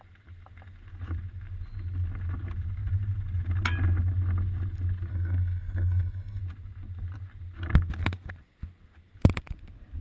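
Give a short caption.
Low rumble of a bicycle rolling over wet pavement, carried up through the seat-post camera mount.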